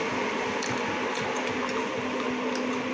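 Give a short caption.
Steady hum of a small motor running in the room, with one low steady tone, and a few faint clicks now and then.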